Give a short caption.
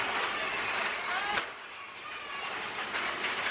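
Mine-train roller coaster cars running along their track through a dark section of the ride, a steady rattle and rumble with short squeals.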